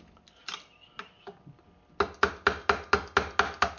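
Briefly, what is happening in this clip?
Cordless driver running in two short bursts, its motor whine wavering in pitch as it backs out fasteners on an ATV transmission case. A few clinks of tools follow.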